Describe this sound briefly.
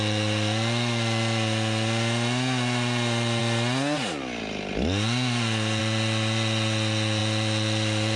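Two-stroke chainsaw with a PowerSharp self-sharpening chain revving up and cutting through a maple log, held at high speed under load.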